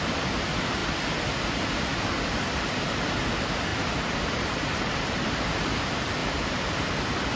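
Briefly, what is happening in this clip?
Steady rush of Miners Falls, a tall waterfall plunging down a rock cliff into a gorge, an even roar with no change.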